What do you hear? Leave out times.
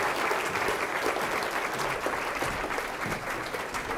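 Audience in a lecture hall applauding.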